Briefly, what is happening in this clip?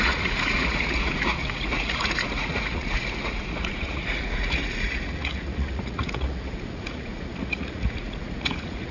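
Sea water lapping and splashing against a paddled kayak's hull on choppy water, with a few light knocks.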